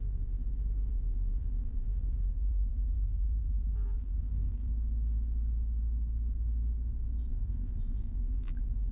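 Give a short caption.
A car driving, heard from inside the cabin as a steady, loud low rumble of engine and road noise.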